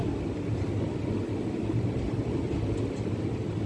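Steady low rumble of an Indian Railways passenger coach running on the track, heard from its open doorway: wheels on the rails and the coach's running noise, with no distinct clicks or horn.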